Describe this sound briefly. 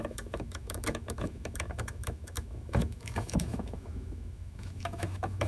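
Small flathead screwdriver tip clicking and scraping against a steel E-clip and the metal frame of a printer mechanism while the clip is pressed onto the guide bar end.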